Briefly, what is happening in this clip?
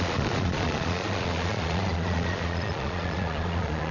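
A boat's motor running steadily with a low hum and a faint high whine.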